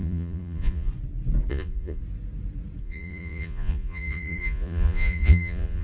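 M2 electric car's in-cabin reverse warning beeper, sounding three short, even beeps about a second apart as reverse gear is engaged and the rear-view camera comes on. A few light clicks come before the beeps.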